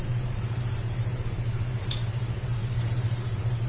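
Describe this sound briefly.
A steady low hum at an even level.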